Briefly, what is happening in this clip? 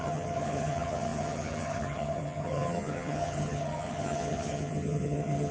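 Wave-pool water sloshing and splashing.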